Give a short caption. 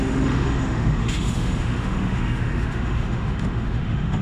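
Street traffic noise: a steady low rumble of car engines running, with faint voices in the background.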